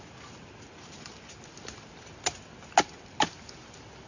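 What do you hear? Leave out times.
Irregular sharp snaps and cracks of plant stems or wood being broken or cut by hand, sometimes several in quick succession.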